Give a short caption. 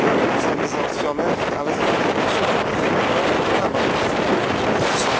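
Steady wind rushing across the microphone and open ground, a continuous, unbroken noise with no let-up.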